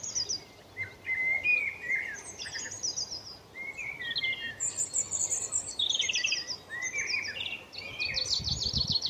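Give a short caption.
Songbirds singing, one phrase after another, many of them fast trills of repeated high notes mixed with warbling.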